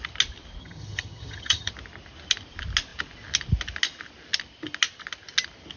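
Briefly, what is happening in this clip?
Hand ratcheting pipe cutter working through a 2-inch plastic pipe.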